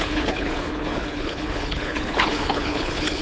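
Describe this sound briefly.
Mountain bike ridden over a dirt trail: tyres rolling, the bike rattling over bumps, and wind rushing over the microphone.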